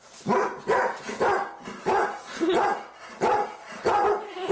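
A dog barking repeatedly, a bark every half second or so, starting about half a second in.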